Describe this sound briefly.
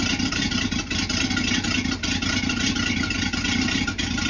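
Boat's V8 sterndrive engine running through twin wet transom exhausts, on its first sound check after winter storage.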